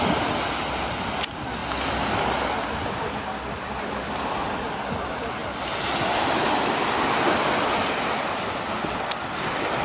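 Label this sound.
sea waves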